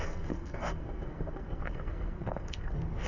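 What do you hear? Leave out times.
Close-miked eating sounds: soft wet bites and chewing of chocolate cream cake, with short sharp mouth noises a few times.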